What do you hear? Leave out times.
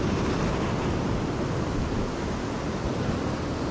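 Sea surf washing and foaming over shore rocks: a steady rushing wash that swells and eases gently in level.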